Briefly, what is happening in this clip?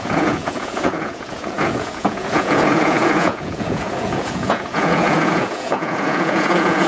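Summer bobsled rumbling and rattling as it runs down a metal trough track, the noise swelling and dropping again and again with the sled's speed and the track's curves, with wind on the microphone.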